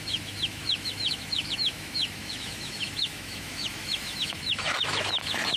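Baby chicks peeping steadily, short high falling peeps a few times a second. Two louder, rougher chicken calls come near the end.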